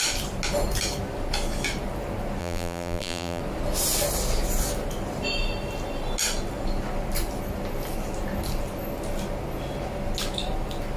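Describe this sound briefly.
Close-up eating sounds: spicy instant noodles slurped and chewed off wooden chopsticks, with scattered small clicks of the chopsticks against the plate.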